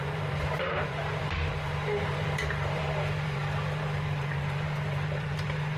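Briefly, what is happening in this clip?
Kitchen sounds over a steady low hum.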